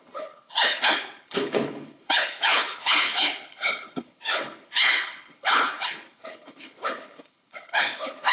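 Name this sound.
dog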